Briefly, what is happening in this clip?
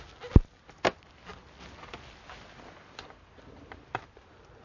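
Clicks and knocks of a Dell Alienware 15 R3 laptop's bottom cover being handled and pressed into place by gloved hands: scattered sharp taps.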